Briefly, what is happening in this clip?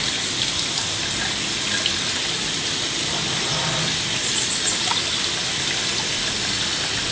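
Water running from a spout and splashing into a plastic trough as produce is washed by hand under it, a steady pouring sound. A couple of short knocks.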